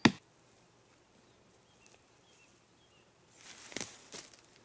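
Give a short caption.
A hatchet striking a wooden stake.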